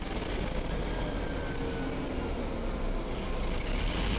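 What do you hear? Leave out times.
Scania city bus heard from inside the passenger cabin while driving: a steady diesel engine rumble with rattles and road noise.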